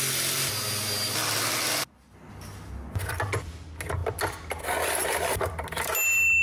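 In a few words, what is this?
power tool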